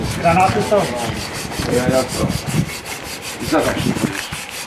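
Hand sanding of a yacht's wooden trim with a sanding pad: quick, even back-and-forth rubbing strokes.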